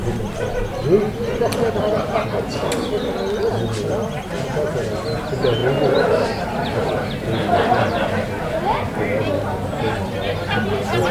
Neustadt an der Weinstraße, Deutschland - Hambacher Schloß